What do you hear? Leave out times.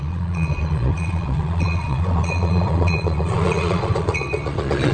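Trinity Railway Express diesel commuter train passing at speed.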